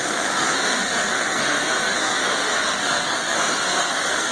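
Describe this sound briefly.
Gentle sea waves washing in over sandy shallows.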